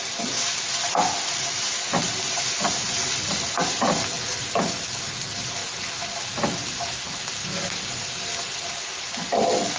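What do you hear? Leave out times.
Chopped onions frying in butter in a nonstick pan, a steady sizzle, while a wooden spatula stirs them, with irregular scrapes and light knocks against the pan. The onions are being fried until they turn translucent.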